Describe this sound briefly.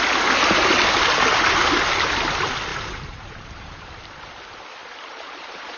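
Water rushing and splashing as from a waterfall.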